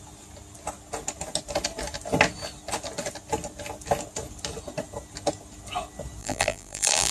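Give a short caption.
Scattered small clicks, taps and light rattles of a screwdriver and the plastic and metal parts of an RC buggy being handled on a wooden table.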